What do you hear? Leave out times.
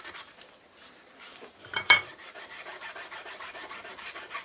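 Quick back-and-forth rubbing of a hand-held stick over a small embossed metal plate from an old sewing machine, as the plate is cleaned and polished.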